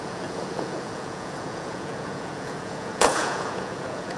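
A cricket bat striking a ball in the practice nets: one sharp crack about three seconds in, over steady background noise.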